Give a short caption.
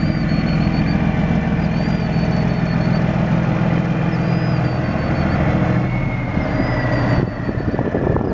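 Peterbilt 379 semi truck's diesel engine idling steadily.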